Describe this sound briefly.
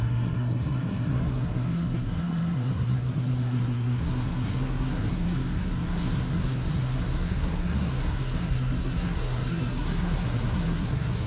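Kawasaki Teryx KRX 1000 side-by-side's parallel-twin engine running steadily under way on a trail, with a steady hiss over the engine drone.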